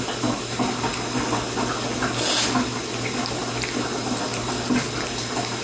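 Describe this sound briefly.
Siamese cat eating wet cat food chunks in gravy from a china plate.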